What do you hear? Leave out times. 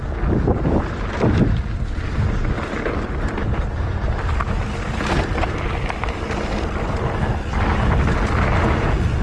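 Mountain bike riding down a rough dirt trail: wind buffeting the microphone over the rumble and rattle of the tyres and bike on the ground.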